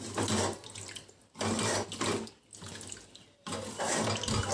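Wet squelching of a hand squeezing and turning chicken pieces in a sour-yogurt and lemon marinade in a steel bowl, in three short bouts.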